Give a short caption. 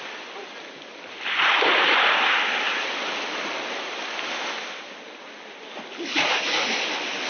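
Ocean surf washing onto the beach in repeated swells.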